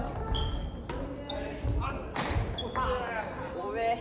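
Badminton rally in a gymnasium: several sharp cracks of rackets striking the shuttlecock and short high squeaks of shoes on the wooden court floor, ringing in the hall. Players' voices come in near the end as the rally finishes.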